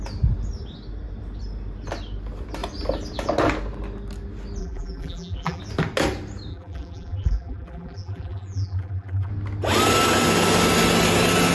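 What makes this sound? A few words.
vacuum cleaner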